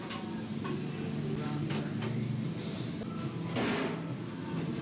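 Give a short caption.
Busy commercial-kitchen background noise: a steady low hum of equipment, indistinct voices, and scattered clicks and clatter.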